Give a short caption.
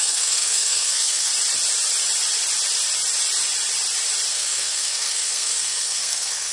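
Steam hissing steadily out of a stovetop pressure cooker's valve as the pressure is let off by hand.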